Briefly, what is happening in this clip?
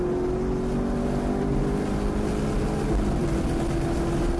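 Performance car's V8 engine heard from inside the cabin under hard acceleration on a race track.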